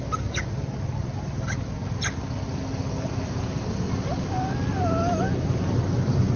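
A long-tailed macaque giving a thin, wavering whimper call twice: briefly right at the start and for about a second around four and a half seconds in. A few sharp clicks fall between the calls, over steady background noise.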